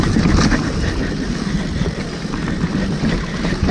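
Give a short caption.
Hardtail mountain bike riding over a rough dirt trail: tyres crunching and the frame and drivetrain rattling with frequent small knocks, and wind buffeting the microphone.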